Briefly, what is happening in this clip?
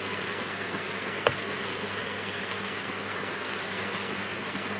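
Heavy rain falling steadily, with scattered single drops ticking sharply above the hiss.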